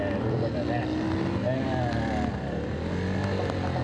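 Aprilia SXV450 V-twin engine revving up and down as the bike is ridden through tight turns, with a rise in pitch about a second in.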